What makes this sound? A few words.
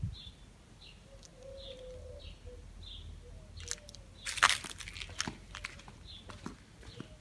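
bird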